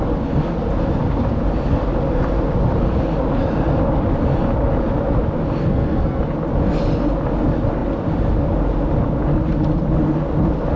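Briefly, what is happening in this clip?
Steady road noise of travelling along a gravel road: tyre rumble and a constant hum.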